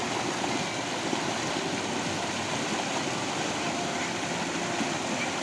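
River rapids rushing steadily over rocks, white water churning right at the microphone.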